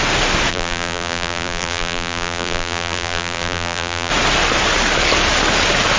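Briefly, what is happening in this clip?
Steady rain falling, a dense, even patter of drops.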